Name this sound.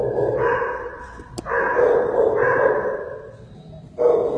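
dog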